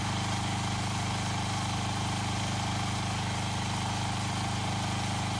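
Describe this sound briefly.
Small petrol generator running steadily under load, powering a borehole's submersible pump while water flows out.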